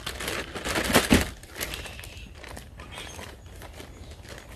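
Clear plastic zip-top bag holding fish pieces and flour crinkling as it is shaken and handled. The rustle is busiest in the first second and a half, then fainter and scattered.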